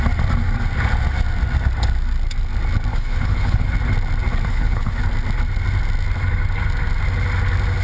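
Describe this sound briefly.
Engine of an off-road vehicle running steadily under way, its low drone swelling and easing as it rides over rough wet ground, with wind and rumble noise on the low-mounted camera.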